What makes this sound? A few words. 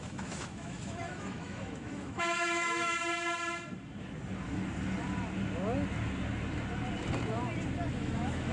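bus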